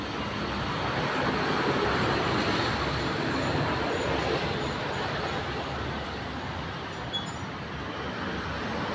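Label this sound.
traffic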